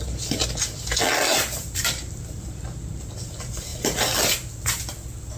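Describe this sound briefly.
A small leather handbag being handled, with rustling paper and light clicks of its metal clasps and chain.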